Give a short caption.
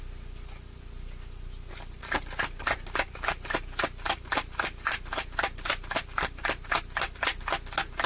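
Tarot deck being shuffled in the hands, a fast run of card snaps and flicks.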